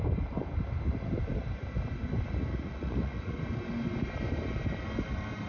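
Siemens Vectron electric locomotive approaching slowly: a steady high-pitched whine from its electrical equipment over an uneven low rumble.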